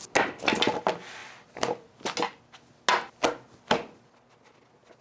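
A run of short knocks and clacks on a wooden table-top as a leather knife roll holding knives is set down and unrolled, the knives knocking against the wood.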